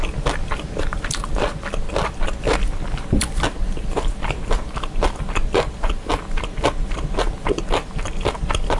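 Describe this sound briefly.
Close-miked chewing of kimchi fried rice: a steady stream of wet mouth clicks and crackles.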